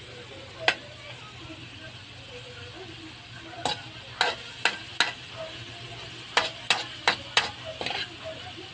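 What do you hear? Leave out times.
Chicken pieces sizzling in a wok while a metal ladle stirs them. The ladle scrapes and clicks against the pan at irregular intervals over a steady frying hiss.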